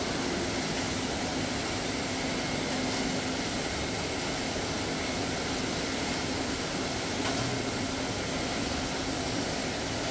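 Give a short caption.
Food-processing plant machinery running with a loud, steady drone, a low hum under it and a faint high whine.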